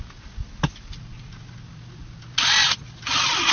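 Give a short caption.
Cordless impact driver driving four screws into a wooden railroad-tie block to fasten a pipe floor flange: each time a short run.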